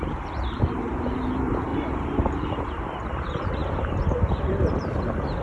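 Wind rumbling on the microphone, with birds calling throughout in short high chirps and harsher calls, among them hadeda ibises. A low steady hum comes in about half a second in and lasts close to two seconds.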